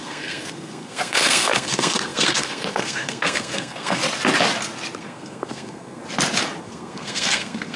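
A dog playing with a toy: irregular scuffs, knocks and crinkling, busiest between about a half and two and a half seconds in, with a few more near the end.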